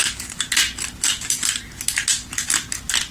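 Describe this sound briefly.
Thin plastic bag crinkling and rustling as it is handled and filled with mayonnaise, in many short crackles.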